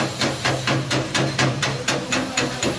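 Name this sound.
chipping hammer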